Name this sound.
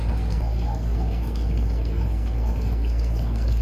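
pouring water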